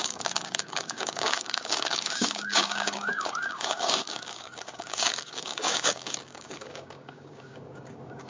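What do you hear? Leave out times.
Cellophane shrink wrap and a gold foil card pack being cut, torn open and handled: crinkling and tearing with many sharp crackles, over a faint steady droning tone.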